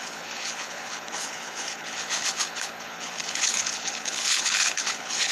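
Packing paper rustling and crinkling as it is pulled and unwrapped by hand, getting louder and more crackly a little past halfway.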